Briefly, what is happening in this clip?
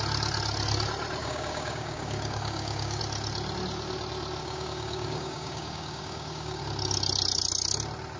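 Mahindra Yuvo 475 tractor's four-cylinder diesel engine running steadily.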